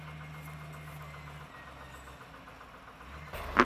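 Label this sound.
truck engine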